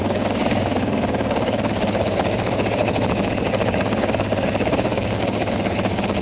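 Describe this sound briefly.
Suzuki DR650 single-cylinder four-stroke motorcycle engine running steadily while riding a rough dirt trail, its revs rising and falling a few times with the throttle.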